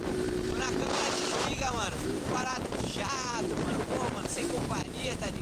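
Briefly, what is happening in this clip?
Honda motorcycle engine running at a steady cruise, its low hum holding an even pitch for long stretches, under heavy wind and road noise on the rider's microphone.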